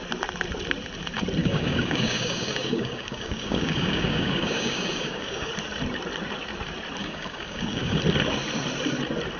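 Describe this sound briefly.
Underwater ambience dominated by scuba regulator breathing.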